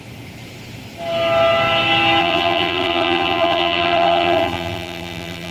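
Locomotive air horn sounding one long blast, several notes held together as a steady chord, starting about half a second in and lasting about three and a half seconds.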